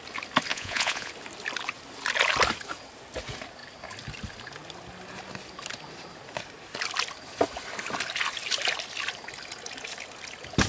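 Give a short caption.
Shallow, muddy stream water splashing and sloshing in irregular bursts as hands and a stick dig through wet mud in it, with water trickling between the splashes.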